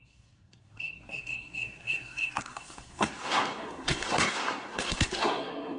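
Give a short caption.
A flurry of shotgun blasts at teal flying over.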